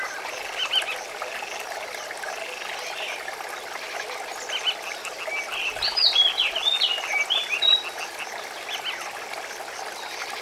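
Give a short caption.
Frogs croaking by a river.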